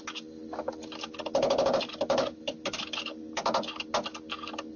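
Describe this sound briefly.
Cordless drill spinning a socket on a bolt, its small electric motor whirring in repeated on-and-off bursts with a steady hum underneath.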